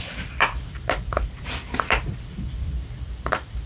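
Silicone pop-it fidget toy's heart-shaped bubbles being pressed with the fingers, giving about half a dozen sharp pops at irregular intervals, the loudest about half a second in.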